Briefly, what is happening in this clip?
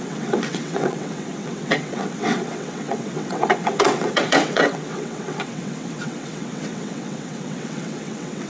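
Irregular small plastic clicks and taps as a thin steel pick, cut down from an engine oil dipstick, is worked around the pressure tabs holding an instrument cluster's circuit board onto its pins. The clicks come singly and in short runs.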